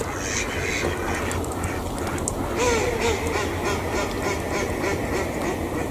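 Mallard ducks quacking repeatedly, the calls busiest about two and a half seconds in, over a steady low rumble.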